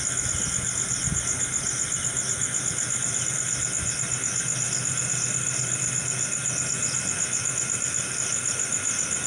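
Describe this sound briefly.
Chorus of night insects such as crickets chirping steadily in high, rapid pulses, starting a moment in, with fainter lower-pitched trilling beneath.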